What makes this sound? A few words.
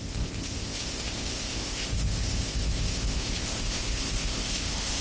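rainstorm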